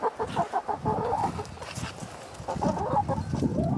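Backyard hens clucking in quick runs of short clucks, one run in the first second and a half and another about three seconds in.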